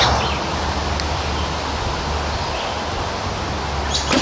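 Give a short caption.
A shot from a 50 lb Black Widow PLX longbow.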